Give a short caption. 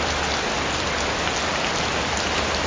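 Steady rainfall: an even hiss of many drops, with single drop ticks standing out now and then.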